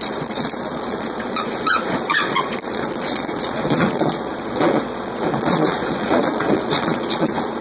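A corgi rummaging through plush toys in her dog bed and chewing her squeaky chicken toy: irregular rustling, scuffling and small clinks, with louder scuffles about three and a half and five and a half seconds in.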